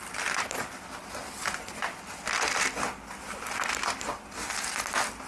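Plastic bubble wrap crinkling as it is handled and pulled off a cardboard box, with irregular sharp crackles.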